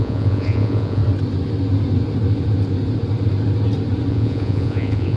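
A steady low machine hum, even in level throughout, such as a restaurant's air-conditioning or ventilation fans make.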